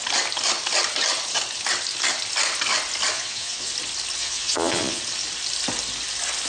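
Minced pork and veal sizzling in olive oil in a heavy-bottomed pan, while a hand salt or pepper grinder is turned over it in a quick run of crackly clicks for the first few seconds. A single knock comes just before the five-second mark, then only the sizzle goes on.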